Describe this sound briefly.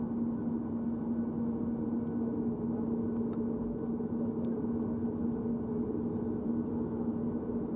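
Cabin noise of a Boeing 737 MAX 8 taxiing, heard from a window seat over the wing: its CFM LEAP-1B engines running at low taxi power, a steady hum with a low drone, and a few faint ticks.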